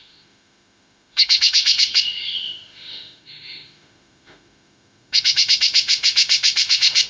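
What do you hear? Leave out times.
Kapas tembak bulbul singing in four bursts of fast, loud, rapidly repeated trilled notes.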